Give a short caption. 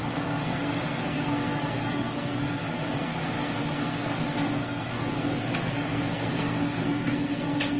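JNR-era express-type electric train carriage giving off a steady hum with several held tones and a few faint clicks; the pitch does not rise or fall.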